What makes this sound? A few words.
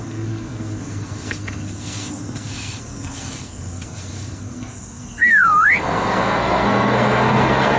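truck engine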